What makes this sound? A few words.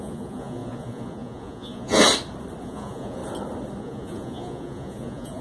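breath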